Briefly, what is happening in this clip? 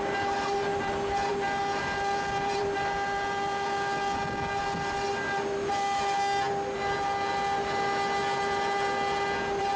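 2.2 kW water-cooled CNC router spindle running at speed with a steady high whine, its small cutter engraving an aluminium plate, with a rough cutting noise under the whine.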